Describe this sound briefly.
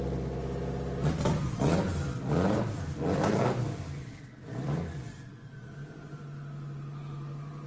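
Turbocharged Honda K-series engine in an EF-chassis Honda starting up, with three sharp throttle blips right after it catches.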